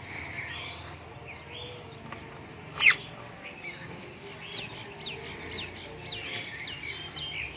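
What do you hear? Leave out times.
Parrots calling: soft chirping and twittering throughout.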